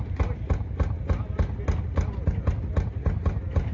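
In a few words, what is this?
speeder engine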